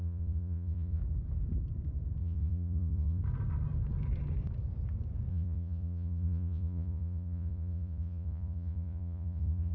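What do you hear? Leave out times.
Steady low outdoor rumble with no clear rhythm or pitch.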